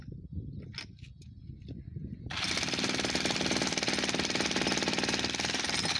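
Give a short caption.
Corded electric demolition hammer (breaker) chiselling into the edge of a reinforced concrete slab, a rapid stream of hammer blows.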